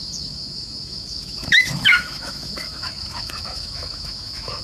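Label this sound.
dog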